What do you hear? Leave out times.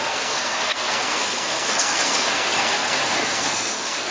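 Double-stack intermodal freight train's articulated well cars rolling past close by: steady rumble and hiss of steel wheels on rail.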